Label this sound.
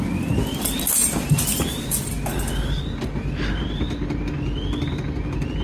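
voltage tester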